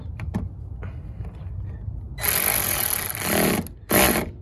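A tool running on a 10 mm battery terminal nut in two loud bursts, one of about one and a half seconds and a shorter one just after, with a few small metal clicks before.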